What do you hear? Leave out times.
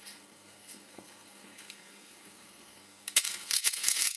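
Kitchen handling noises as puff pastry is rolled up around an apple filling.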